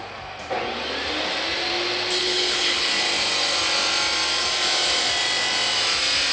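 Abrasive chop saw: a sharp knock at the start, then the motor spinning up with a rising whine, and from about two seconds in its cut-off wheel grinding steadily through a stainless steel exhaust pipe.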